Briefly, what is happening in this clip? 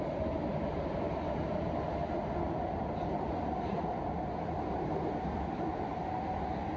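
Prague Metro Line A train running through the tunnel between stations, heard on board.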